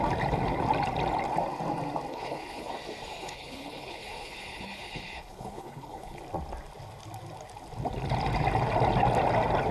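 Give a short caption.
A scuba diver's regulator heard underwater.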